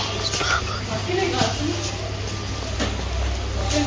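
Indistinct voices talking quietly in the background, over a steady low hum.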